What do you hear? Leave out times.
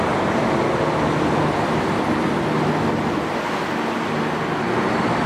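JR Kyushu KiHa 66/67 series diesel railcars rolling slowly along the platform, their diesel engines running with a steady low hum under the rumble of wheels on rail, growing louder as the cars come past.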